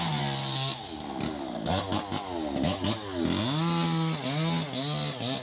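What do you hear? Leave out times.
Two-stroke chainsaw running at low speed.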